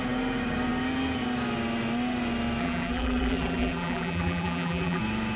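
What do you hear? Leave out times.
Snowmobile engine running under way, heard from the rider's seat.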